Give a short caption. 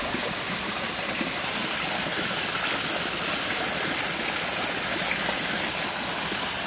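Steady rushing of a small creek.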